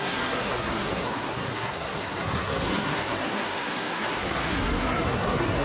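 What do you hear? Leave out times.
Loud, steady rushing of wind and surf by the sea.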